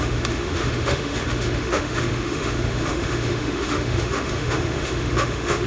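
Lamy fountain pen nib scratching across planner paper as words are handwritten: faint, short irregular strokes.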